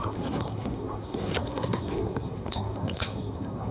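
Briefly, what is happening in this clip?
Rustling and crinkling from close handling and movement, with scattered clicks over a steady low hum.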